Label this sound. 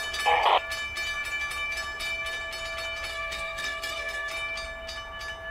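train horn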